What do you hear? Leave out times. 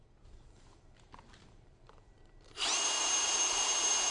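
Makita 40V XGT rotary hammer triggered for a moment.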